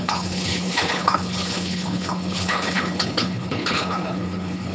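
Metal spatula stirring and scraping in a carbon-steel wok as a masala gravy sizzles, with a dozen or so irregular clicks and scrapes. A steady low hum runs underneath.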